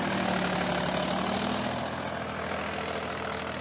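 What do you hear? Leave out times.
Mahindra 265 DI XP Plus tractor's three-cylinder diesel engine running steadily under load, throttle set at 1700 RPM, as it pulls a tine cultivator through the soil in third low gear. It grows gradually fainter as the tractor pulls away.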